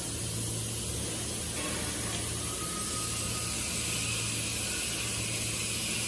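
Steady factory-floor machinery noise: a constant low hum under an even hiss, the hiss rising a little about one and a half seconds in.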